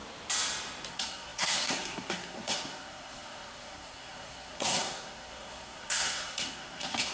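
ARES Amoeba Striker AST-01 bolt-action airsoft rifle: the bolt is worked, with a run of clicks and sliding clacks, and then fired once a little past halfway with a sharp report. The bolt is cycled again near the end, ready for the next shot.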